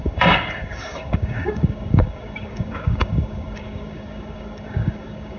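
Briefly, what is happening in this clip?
Wire whisk knocking and scraping in a plastic mixing bowl as instant pudding mix and milk are whisked, in irregular strokes.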